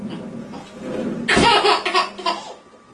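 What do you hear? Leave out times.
Baby laughing in repeated bursts of belly laughs, each laugh falling in pitch, with a few sharp knocks between the bursts.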